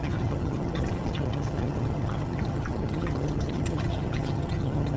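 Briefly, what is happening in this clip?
A stray tuxedo cat chewing wet meat: a run of small wet clicks and smacks over a steady low background rumble.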